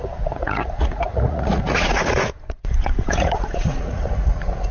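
Underwater sound of a freediver kicking with long fins through the water, with bubbles rushing and scattered clicks; it drops away briefly about halfway through, then the watery noise and clicks go on.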